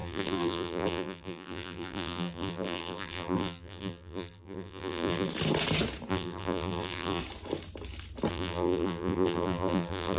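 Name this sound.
packing tape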